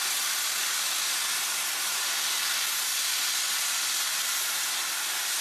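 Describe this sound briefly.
NSW C38 class steam locomotive 3801 venting steam at track level.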